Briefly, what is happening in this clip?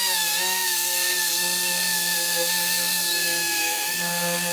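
Electric random orbital sander with dust extraction running as it sands a solid wood worktop.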